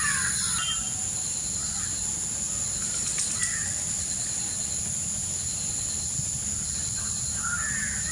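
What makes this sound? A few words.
birds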